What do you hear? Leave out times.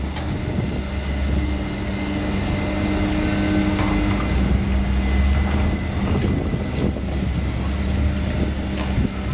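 Heavy diesel construction machines, a wheel loader and an excavator, running steadily, with scattered clatter and scraping of rubble and metal.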